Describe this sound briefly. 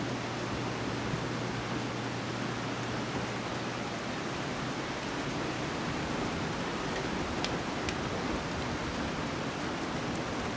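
Steady heavy rain from a thunderstorm, an even hiss.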